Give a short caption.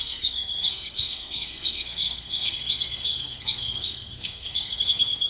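A continuous outdoor chorus of high chirping from small birds and insects, rapidly pulsing and running without a break.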